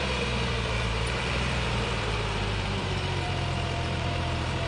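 Massey Ferguson 260 tractor's turbocharged diesel engine running steadily under heavy load, hauling a trolley heaped with soil.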